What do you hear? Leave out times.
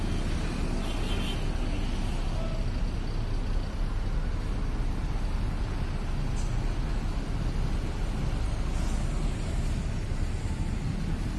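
Mercedes-Benz OH-1626 coach's diesel engine running with a steady low rumble as the bus moves slowly past and away.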